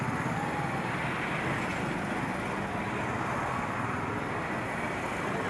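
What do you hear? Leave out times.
Busy city road traffic.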